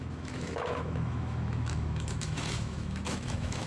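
Plastic snack packet crinkling and rustling as it is handled, with a sharp crackle about a second in and a few smaller rustles after it.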